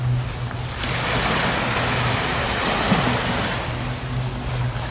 Soundscapes > Nature
I went on a short walk down to the beach around a mile from my house. A plane flies above at the start of the clip. Great audio from iPhone 15 internal mic